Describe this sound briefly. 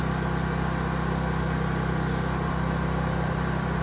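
Pressure washer's engine and pump running steadily under load while the wand sprays plain water, a constant engine drone with the hiss of the water jet over it.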